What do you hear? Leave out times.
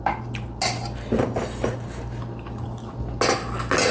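Metal spoon scraping and clinking against a plate while eating, in a scattered string of short clicks and scrapes.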